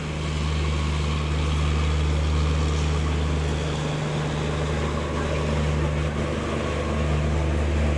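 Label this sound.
passenger train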